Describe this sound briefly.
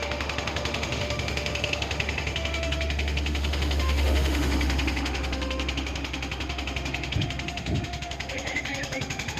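Tube-well pump engine running with a rapid, even chugging, while water pours from its outlet pipe.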